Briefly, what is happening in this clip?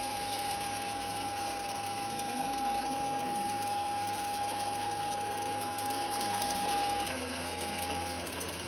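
3 HP belt-driven maize grinder with a cyclone running steadily while grinding maize into meal.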